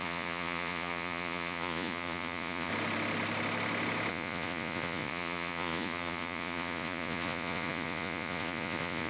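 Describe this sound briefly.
Engine running steadily, a tractor-like idle.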